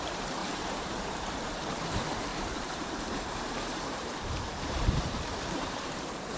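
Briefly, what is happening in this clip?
Steady rush of a chalk stream's flowing water.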